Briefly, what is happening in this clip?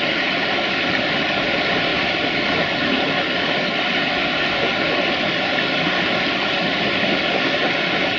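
Steady, even rushing hiss with no rhythm and no changes.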